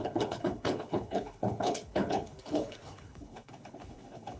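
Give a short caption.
A stiff screw being driven down into the gas range's sheet-metal cooktop with a hand screwdriver.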